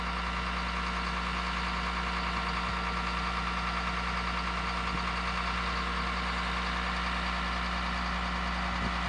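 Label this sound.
truck engine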